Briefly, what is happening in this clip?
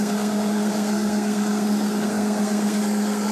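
Truck-mounted borewell drilling rig running: a steady, loud engine drone over the rush of compressed air blowing cuttings up out of the bore.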